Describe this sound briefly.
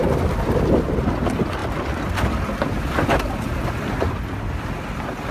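Vehicle rumbling and jolting along a rough dirt trail, with wind buffeting the microphone.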